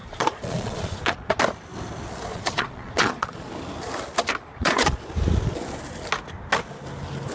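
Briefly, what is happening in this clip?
Skateboard wheels rolling over rough asphalt, broken by many sharp clacks of the deck hitting the ground as it is popped and landed in flatground tricks.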